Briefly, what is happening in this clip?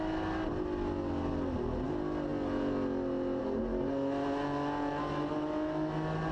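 1973 BMW CSL Group 2 race car's straight-six engine at full racing pace. Its pitch climbs and drops sharply several times as it shifts up through the gears.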